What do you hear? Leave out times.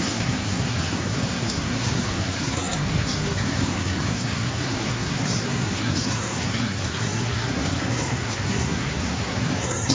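Outdoor ambience: many small birds chirping over a steady rushing background noise.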